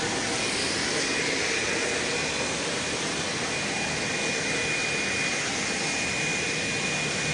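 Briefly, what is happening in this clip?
Plastic hose extrusion line running.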